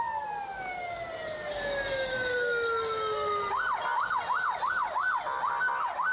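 A siren's tone gliding slowly down in pitch as it winds down. About three and a half seconds in it switches to a fast up-and-down wail, roughly two cycles a second, which stops shortly before the end.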